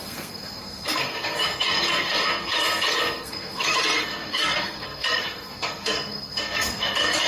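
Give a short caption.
Young African elephant feeding on a cut tree branch, with a busy run of crunching, snapping and knocking of twigs and wood as she pulls at it and chews.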